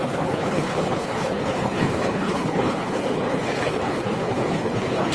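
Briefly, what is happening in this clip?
Steady running noise of a moving passenger train heard from inside the carriage, with scattered clicks of the wheels over the rails.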